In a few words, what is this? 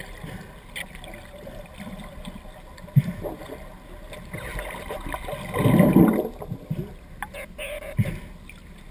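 underwater water noise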